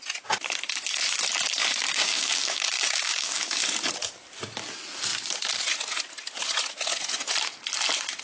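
Small clear plastic bags crinkling softly as they are cut open and the toy figures are pulled out, in two spells with a short lull in the middle.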